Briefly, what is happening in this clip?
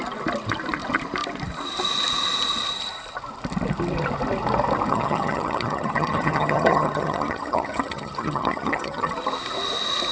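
Scuba regulator breathing heard underwater.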